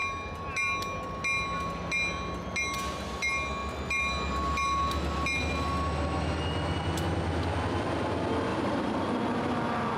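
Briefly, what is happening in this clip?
Pair of Reading and Northern diesel locomotives passing close by, engines running.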